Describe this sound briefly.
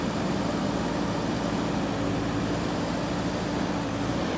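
JCB backhoe loader's diesel engine running steadily under work, a constant hum.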